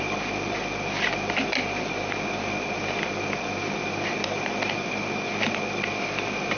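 Steady background hiss with a constant thin high whine, broken by scattered sharp clicks and ticks, several close together about a second in.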